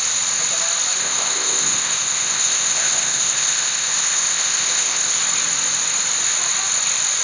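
Insects trilling in a steady, high-pitched chorus, with a rapid even pulse to the trill.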